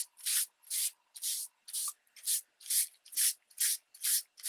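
Soft cloth rubbed briskly back and forth over a magazine page, about three short swishing strokes a second, wearing ink off the page so the texture beneath shows through.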